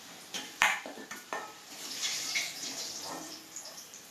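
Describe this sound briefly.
Metal slotted spoon clinking and scraping against a metal kadai and a metal bowl as fried potatoes are lifted out of hot oil, a few sharp knocks over a light sizzle of the oil.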